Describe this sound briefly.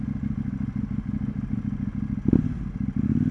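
2019 KTM 790 Duke's parallel-twin engine through a Mivv Delta aftermarket exhaust, heard from inside the rider's helmet.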